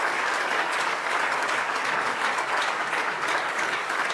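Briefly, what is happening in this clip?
Large audience giving a standing ovation.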